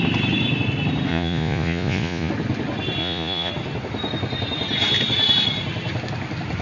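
Roadside traffic with motorcycle engines running, over which a metal spatula scrapes and clinks against a large flat iron griddle (tawa) as chowmein noodles are tossed and turned.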